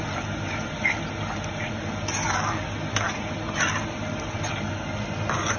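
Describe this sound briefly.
Metal spoon stirring a thick, simmering tomato-and-onion curry gravy in a kadai, with a few short scrapes and clinks against the pan over a steady low hum.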